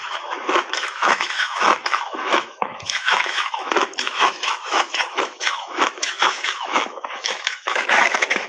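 Close-up crunching of an ice block coated in matcha powder being bitten and chewed: rapid, irregular cracks and crunches of ice breaking between the teeth.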